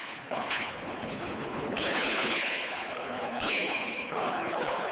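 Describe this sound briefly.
Airsoft pistol firing an irregular string of sharp shots as a competitor runs a shooting stage, with BB impacts mixed in and a couple of short high pings.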